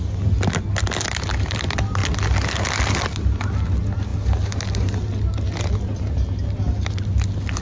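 A plastic bag of dried spaghetti crinkling and crackling as it is handled, over a steady low hum. The sound cuts in abruptly just after the start.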